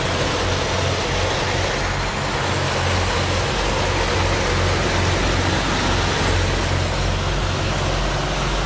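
Semi truck's diesel engine running steadily as the truck drives slowly, heard from inside the cab: an even low hum over a constant rush of noise.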